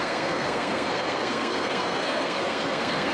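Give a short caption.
Shallow river rushing over rocks in rapids, a steady broad hiss of moving water.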